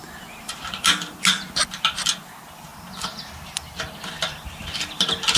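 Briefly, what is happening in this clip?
Scattered small metallic clicks and taps as needle-nose pliers work the cotter ring on a sailboat mast's stay fitting, with near silence between them.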